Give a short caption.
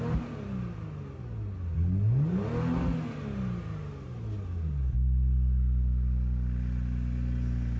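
2018 Kia Stinger engine idling steadily.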